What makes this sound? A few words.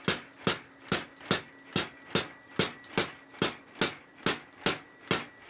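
power hammer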